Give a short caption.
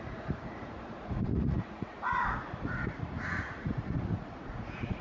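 Crows cawing.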